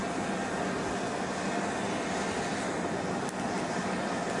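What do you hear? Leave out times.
Electric hair dryer blowing air into a charcoal barbecue to fan the coals red hot: a steady rush of air with a thin whistling tone.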